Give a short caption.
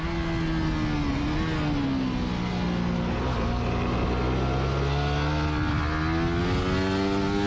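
Suzuki GSX-R150's single-cylinder engine being ridden hard on a race lap, its pitch climbing as it revs out and dropping back, over and over, with a steady low rumble underneath.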